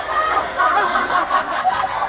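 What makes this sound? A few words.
laughter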